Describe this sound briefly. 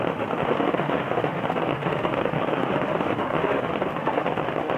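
Steady rain falling, a dense even hiss of many small drop ticks at a constant level.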